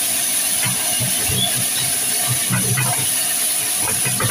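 Kitchen knife cutting through a whole fried tilapia on a ceramic plate: a few faint, irregular scraping and crunching sounds as the blade goes through the crisp skin. A steady hiss runs underneath.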